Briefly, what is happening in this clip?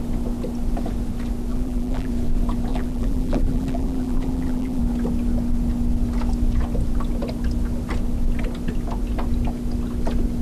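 Fishing boat sitting on the lake: small, irregular slaps and knocks of water against the hull over a low rumble, with a steady low hum throughout.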